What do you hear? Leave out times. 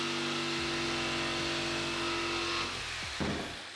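Corded jigsaw cutting through a thin plywood sheet.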